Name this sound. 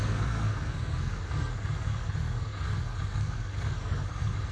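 car engine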